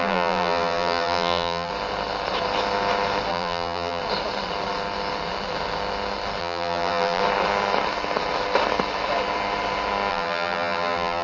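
AM radio receiver tuned between stations on the medium-wave band near 940 kHz: steady static hiss with a hum and several steady whistle tones, and a few crackles about seven and a half to eight and a half seconds in.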